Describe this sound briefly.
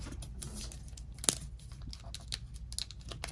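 Trading card being slid into a plastic card sleeve: faint crinkling and rustling of the thin plastic.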